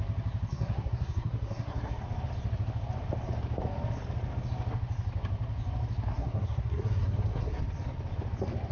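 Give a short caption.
Off-road vehicle engine running steadily at low speed while crawling over a rocky trail, the throttle easing off briefly a few times, with clatter from the rough ground.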